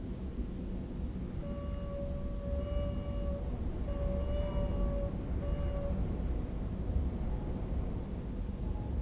whistling window seal ... in double glazing unit ... farmhouse tower ... olympus ls 14 integral mics on mini tripod ...
1 February, ~12:00